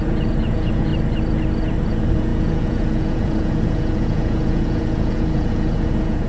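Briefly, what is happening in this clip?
Outdoor marsh ambience.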